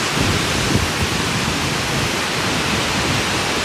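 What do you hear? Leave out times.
Steady hiss of heavy rain.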